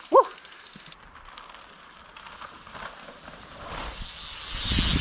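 A mountain bike's knobby tyres rolling and skidding over loose dirt, growing steadily louder as the rider comes down the trail and is loudest near the end as he passes close by. In the first second a rear hub's freewheel ticks briefly.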